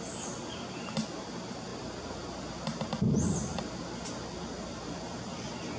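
A few scattered sharp cracks over steady outdoor background noise, with a quick cluster about two and a half seconds in followed by a heavier dull thump, the loudest sound.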